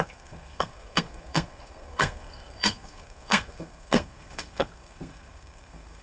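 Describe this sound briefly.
Gränsfors Bruk Large Swedish Carving Axe hewing a split cherry spoon blank on a chopping block.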